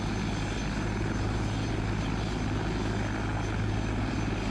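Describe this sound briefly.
Bell 412 helicopter running on the ground with its rotor turning.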